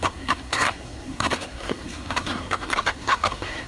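A plastic stir stick scraping inside a foam cup while slime is mixed: faint, quick scratchy strokes in uneven runs, several a second.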